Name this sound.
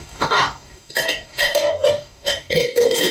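glass jar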